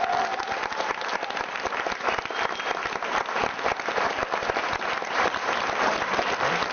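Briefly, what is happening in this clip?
A large audience applauding in a standing ovation.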